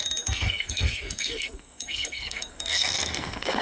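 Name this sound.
fishing reel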